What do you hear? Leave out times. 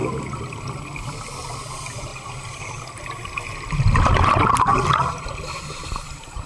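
Scuba diver breathing through a regulator underwater.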